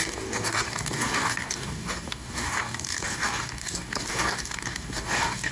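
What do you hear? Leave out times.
A hand mashing canned beef-and-liver wet dog food into dry kibble in a bowl: repeated squishing with the kibble crackling and clicking as it is worked in.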